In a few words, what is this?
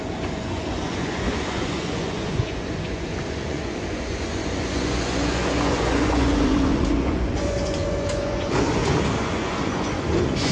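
tram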